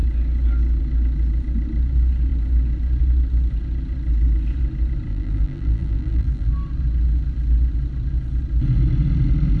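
Steady low rumble of wind and road noise on the microphone of a camera moving along a road, growing heavier about eight seconds in.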